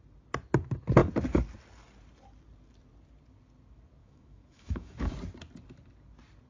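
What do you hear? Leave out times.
Hollow plastic knocks and clatter from a swing-top bin lid being pushed and flapping, in four short bouts with near silence between them.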